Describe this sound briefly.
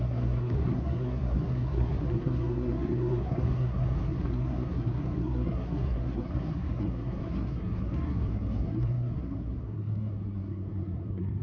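Car engine heard from inside the cabin while lapping a race track.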